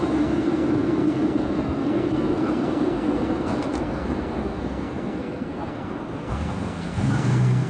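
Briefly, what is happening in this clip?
Helsinki city trams passing on street track.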